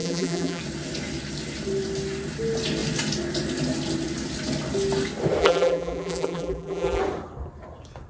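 Kitchen tap running in a steady rush that stops about seven seconds in.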